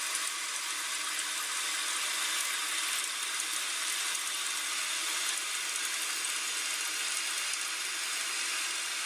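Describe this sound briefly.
A toilet flushed with its tank lid off.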